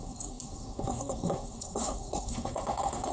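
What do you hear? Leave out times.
Fingers folding and creasing a paper banknote on a wooden tabletop.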